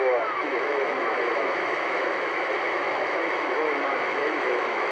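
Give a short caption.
Galaxy CB radio receiving voices from distant stations on channel 28 through a steady hiss of static, the voices narrow and hard to make out.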